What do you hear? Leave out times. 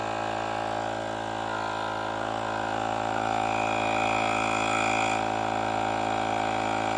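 Portable battery-powered tyre inflator's small electric compressor running with a steady drone. It is pumping up a motorcycle tyre toward a preset 25 psi, and the pressure is still climbing.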